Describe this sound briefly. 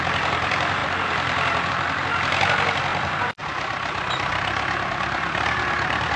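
Tractor engine running steadily, a continuous low engine hum at an even level.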